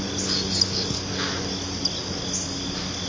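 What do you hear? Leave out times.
Insects chirping steadily in the grass, a constant high trill, with scattered faint clicks and rustles as the phone and the rabbit's fur are handled.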